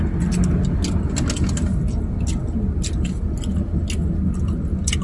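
People chewing food close by, with many small irregular clicks and crackles, over a steady low hum inside a car cabin.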